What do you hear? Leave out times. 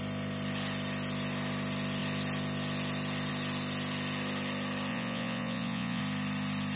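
Hot air rework station blowing steadily: a constant hiss of air over a low fan hum.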